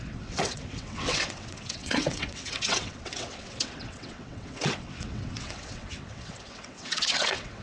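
Scattered sharp knocks and scrapes, about one every second or two, with a quick rattle of several clicks a little past six and a half seconds in.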